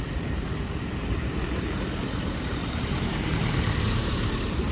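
Small pickup truck driving past close by, its engine and tyres growing louder about three seconds in, over a steady low rumble of street traffic.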